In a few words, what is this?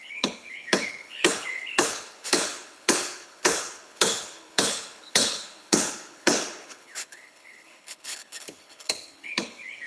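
hand tool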